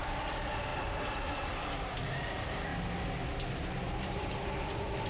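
A steady, dense rushing noise like rain, with faint held tones underneath and scattered light ticks, making up a horror soundtrack's eerie atmosphere bed.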